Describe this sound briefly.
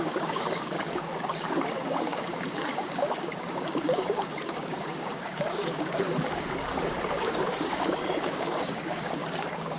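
River water flowing and lapping steadily around a wading angler, a spate river running high after heavy rain.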